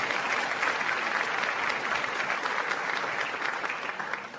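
Canned studio-audience applause, a dense crowd of clapping that tapers off near the end.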